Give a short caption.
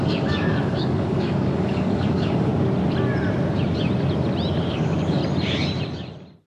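Birds chirping, short scattered calls over a steady background noise.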